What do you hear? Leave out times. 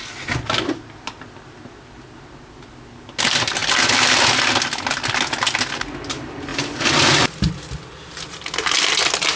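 Plastic grocery bags and frozen-food packaging crinkling and rustling as they are handled and unpacked.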